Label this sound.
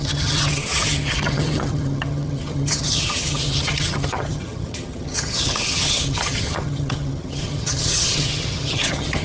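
book pages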